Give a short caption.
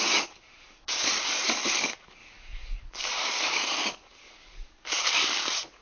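A man slurping cold noodles from icy broth with chopsticks: a few quick slurps.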